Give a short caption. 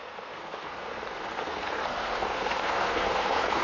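Running water splashing steadily, like a pool's water feature.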